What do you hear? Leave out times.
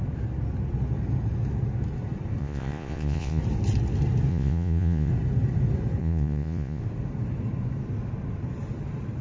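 A moving car heard from inside the cabin.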